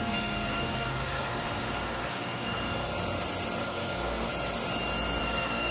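Cordless Milwaukee drill spinning a stainless steel wire wheel against a stainless steel weld joint, cleaning it before TIG welding: a steady motor whine over the scratch of the wire bristles, stopping suddenly at the end.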